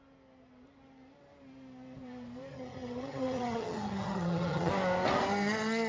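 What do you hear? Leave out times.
Renault Clio R3 rally car's naturally aspirated four-cylinder engine at full throttle, revving up and dropping back again and again through gear changes and lifts as the car passes.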